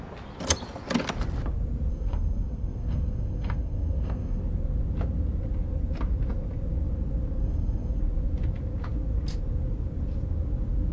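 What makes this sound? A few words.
hum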